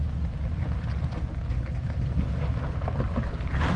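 Toyota Sequoia's V8 engine running at low revs as the truck crawls over rocks and mud, with its tyres crunching over the rocks, louder near the end.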